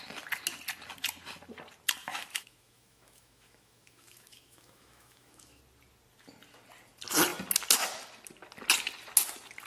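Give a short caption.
Close-up mouth sounds of eating braised pork intestine with rice: wet chewing, smacking and sucking.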